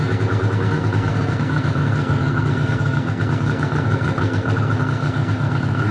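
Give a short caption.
Two-stroke snowmobile engine of a 2003 Ski-Doo MX Z Rev idling steadily in place just after a cold start, the freshly swapped-in motor running smoothly and smoking.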